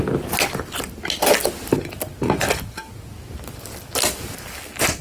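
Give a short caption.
Hands squeezing, kneading and stretching glossy slime mixed with foam beads: irregular sticky pops, clicks and crackles as it is pressed and pulled apart.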